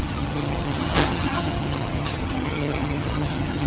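Street traffic: a vehicle engine running nearby with a steady hum and low rumble, a brief hiss about a second in, and faint voices.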